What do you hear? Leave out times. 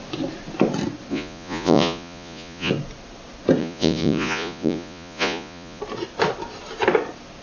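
Hard plastic lid of a storage box being worked open.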